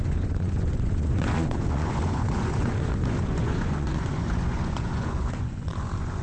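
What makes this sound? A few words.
ATV engine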